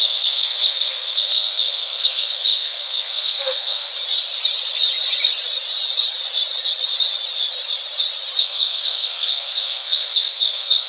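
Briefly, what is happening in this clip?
Insects chirping in a steady, regular pulse, with a thin continuous high hum behind it.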